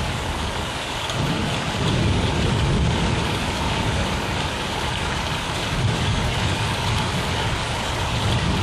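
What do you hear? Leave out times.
Steady rain falling.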